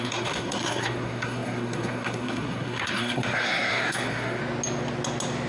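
Irregular light metallic clicks and clinks of a socket on a long extension as the cylinder-head bolts of a Polaris Sportsman 700 are started by hand, with a short higher-pitched scrape a little before four seconds in.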